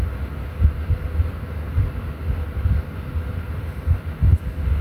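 Low rumble and irregular thumps of handling and wind-like noise on a phone's microphone as it is carried by hand while walking, with a faint steady hum in the background.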